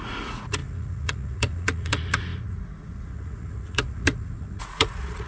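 Sewer inspection camera push cable and reel being handled, giving a series of sharp clicks in two clusters, over a low steady hum that fades out about four and a half seconds in.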